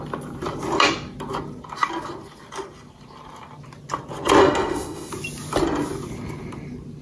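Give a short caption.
Plastic wire connectors and cables being pulled off the hash boards of an unplugged Bitmain Antminer L3+ miner.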